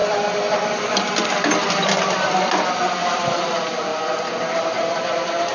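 Electric golf cart's drive motor whining steadily while rolling over a concrete floor, its pitch sagging slightly and recovering partway through, with a couple of sharp knocks about one and a half and two and a half seconds in. The rider takes the sound for the battery getting weak.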